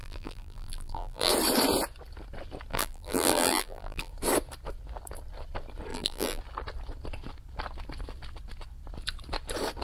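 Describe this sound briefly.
Close-miked chewing of thick, saucy noodles, with irregular wet mouth clicks and a few louder, longer mouthful sounds now and then.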